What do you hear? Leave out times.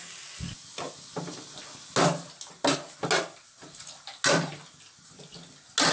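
A metal spoon scrapes and knocks against a steel cooking pot as chunks of raw chicken are stirred in oil. The strokes come irregularly, with short pauses between them.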